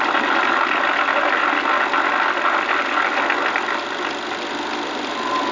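Film projector running with a steady mechanical clatter from its film transport, a little louder in the first few seconds.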